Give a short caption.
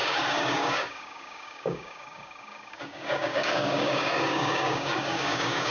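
Metal hand plane taking two long strokes along a bevelled wooden edge, the blade shaving the wood, with a short knock in the pause between the strokes.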